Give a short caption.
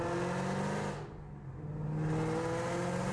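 2014 Shelby GT500's supercharged V8 with aftermarket headers accelerating through the gears, heard from inside the cabin: four pulls rising in pitch, each broken by a brief lift and a drop in pitch at the gear change.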